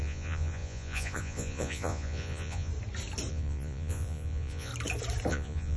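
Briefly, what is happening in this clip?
Otter rolling and paddling in shallow water: light splashing and sloshing with scattered sharper splashes and drips.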